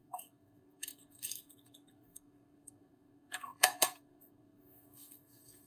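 Slime being worked by hand: scattered small clicks and crackles, with a sharp double click about four seconds in, over a faint steady hum.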